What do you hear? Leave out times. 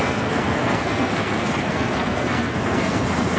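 A small kiddie-train ride running on its circular track, its cars giving off a steady rattling clatter.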